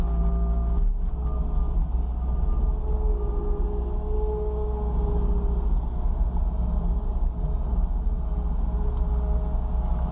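New Holland L230 skid steer's diesel engine running steadily at working speed while the machine levels a load of stone, with held tones that shift in pitch now and then.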